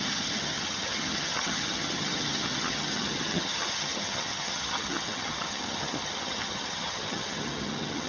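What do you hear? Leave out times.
Steady outdoor hiss of wind and flowing water, with a few faint clicks.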